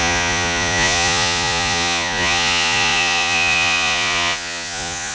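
Cordless drill running steadily as it bores a pilot hole through a solar panel's corner mount for a self-tapping screw. Its whine dips in pitch once about halfway through, then comes back up and goes a little quieter near the end.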